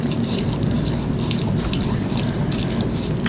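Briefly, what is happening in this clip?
A corgi licking and gnawing a raw, frozen lamb femur bone: faint, irregular small clicks of tongue and teeth on the bone.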